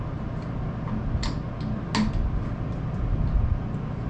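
A few light metallic clicks and knocks as a metal part is handled and seated in a chuck, over a low steady rumble of shop noise.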